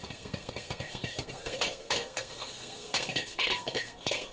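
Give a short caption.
A steel ladle clanging and scraping against a wok as noodles are stir-fried, with sizzling underneath.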